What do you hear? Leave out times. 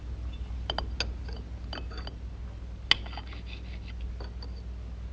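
Cutlery clinking and scraping on china plates and wine glasses at a dinner table: irregular sharp clinks, sometimes several in quick succession, over a low steady hum.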